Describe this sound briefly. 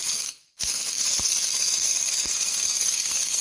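Snap-on pneumatic impact gun hammering on a press screw, forcing the cylinder off a rust-seized piston in a Subaru 360 two-stroke engine.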